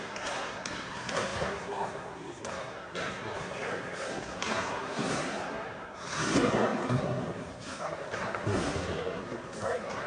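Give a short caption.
Ice hockey goalie practice: repeated thuds and knocks from goalie pads, sticks and pucks against the ice, net and boards, mixed with voices.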